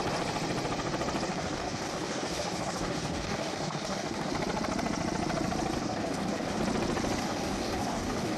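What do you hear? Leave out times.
Firefighting helicopter flying in and settling into a low hover over the water to take on water with its bucket. Its rotors beat rapidly and steadily.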